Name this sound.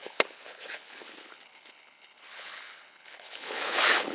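fabric rustling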